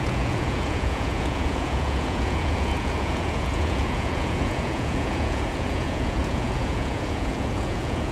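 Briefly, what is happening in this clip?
Steady hiss of heavy rain mixed with the running of an Airbus A321neo's jet engines at low power as the airliner lines up on the wet runway.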